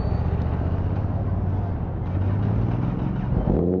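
A vehicle engine running steadily with an even, low rumble.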